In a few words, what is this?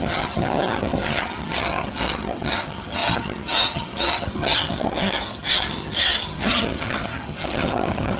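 cockatoo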